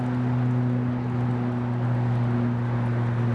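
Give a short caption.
Engine noise.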